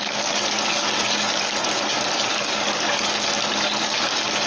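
Hot oil sizzling and crackling steadily in a pot as a breaded potato boxty deep-fries, with a faint steady low hum underneath.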